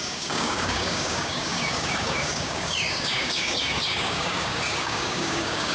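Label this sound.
bird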